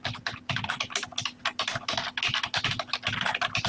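Computer keyboard typing: a quick, steady run of keystrokes, many to the second, as a line of text is typed out.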